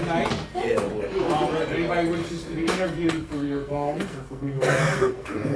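Indistinct conversation of several people in the room, with a few sharp knocks and clicks about a second, three seconds and five seconds in.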